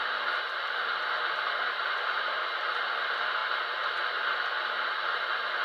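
Steady hiss from the speaker of a 2 m FM transceiver with its squelch open, tuned across empty channels with no station coming through.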